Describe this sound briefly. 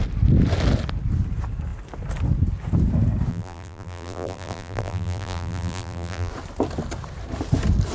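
Footsteps on dirt and scattered clunks and knocks as people handle and work on a vintage Triumph racing motorcycle by hand; no engine is running.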